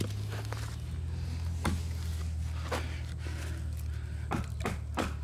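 An all-metal hatchet chopping and splitting a small piece of firewood: a few sharp knocks spaced about a second apart, then a quick run of hits near the end as the piece comes apart.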